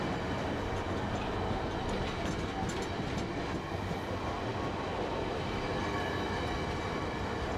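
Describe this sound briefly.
VIA Rail passenger train's Budd-built stainless-steel cars rolling steadily past, wheels running over the rails with a continuous rumble and faint clicks at the rail joints. Thin steady metallic squeal tones from the wheels sound over the rumble.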